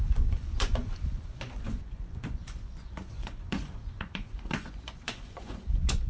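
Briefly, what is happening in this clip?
A large PET plastic water bottle being cut and worked with a hand tool: irregular clicks and crackles of the stiff plastic.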